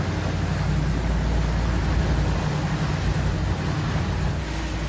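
Engines of a 2006 Meridian 341 Sedan Bridge motor yacht running steadily while cruising slowly, a low drone under a constant rushing noise.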